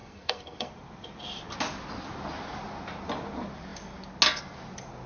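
A few faint metal clicks and knocks as the steel rocker cover of a Honda GX390 engine and its bolt are handled and seated, the loudest about two thirds of the way through. Near the end a quick run of even clicks starts, as a ratchet begins driving the cover bolt.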